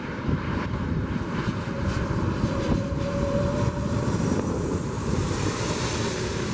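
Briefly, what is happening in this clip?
Airbus A330-200 twin-engine jet on final approach passing low and close.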